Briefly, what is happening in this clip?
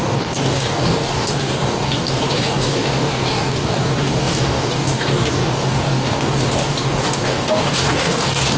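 Wok cooking on a restaurant burner: metal clanks against the wok a few times.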